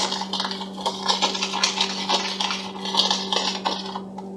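A spoon stirring and scraping a dry spice mix in a small plastic bowl: a run of soft, irregular scrapes and taps that eases off near the end, over a steady low hum.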